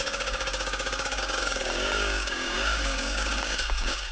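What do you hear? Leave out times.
Enduro dirt bike engine heard close up, running at low revs and revving up and down as the bike picks its way over rocks, with a steady low rumble and a few sharp knocks from the rough ground.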